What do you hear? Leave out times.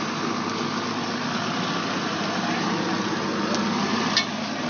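Tractor engine running steadily while mowing through tall grass.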